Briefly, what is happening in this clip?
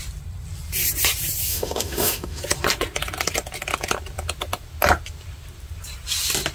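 Paper pages and glossy sticker sheets of a softcover activity book being flipped, rustling and crinkling.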